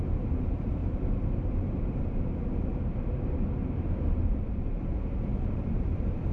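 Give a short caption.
Steady road and wind noise from a car driving at expressway speed: a continuous low rumble with a faint steady hum, and no distinct events.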